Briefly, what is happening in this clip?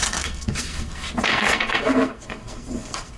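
A deck of tarot cards being shuffled by hand. Several bursts of rapid fluttering and snapping of card edges, with a few sharp single clicks between them.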